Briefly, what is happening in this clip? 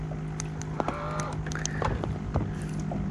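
A steady low hum with scattered small clicks from the rod and jig being handled.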